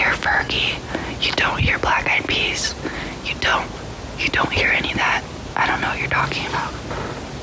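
A woman whispering close to the microphone, with a few sharp clicks between the words.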